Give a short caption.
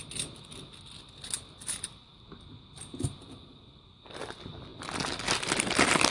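Fifty-pence coins clicking and clinking against one another in sharp, irregular clicks as a small stack is handled and sorted by hand.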